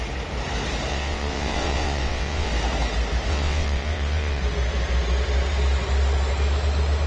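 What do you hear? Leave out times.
A train passing on the line: a heavy low rumble with wheels clicking over rail joints and some wheel squeal.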